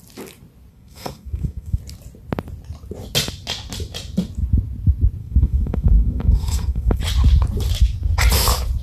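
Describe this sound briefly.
A dog pawing at a crinkly foil wrapper on a sofa: scattered clicks and crinkles.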